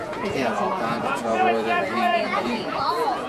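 Indistinct overlapping chatter of spectators' voices, with no clear words.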